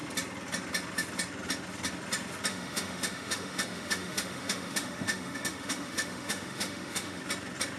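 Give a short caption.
Vintage Vespa Super's two-stroke single-cylinder engine kick-started.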